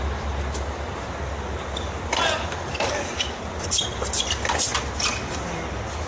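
Tennis point on a hard court: racket strikes on the ball and ball bounces, a handful of sharp knocks spread from about one and a half to five seconds in, over a steady low background hum.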